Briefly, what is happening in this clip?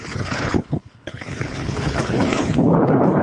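Wind rushing over an action camera's microphone on a downhill mountain bike riding fast down a dirt trail, mixed with the tyres rolling over dirt and gravel and the rattle of the bike. The rush surges and drops away briefly several times as the speed changes.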